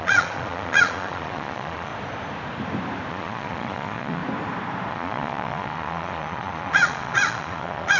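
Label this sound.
crow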